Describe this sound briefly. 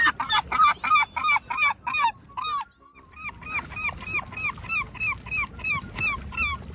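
A gull giving its long call: a drawn-out first note.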